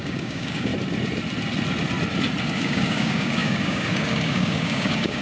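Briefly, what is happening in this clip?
Diesel engines of a Deutz-Fahr tractor and a John Deere combine harvester running in the field, a steady engine drone.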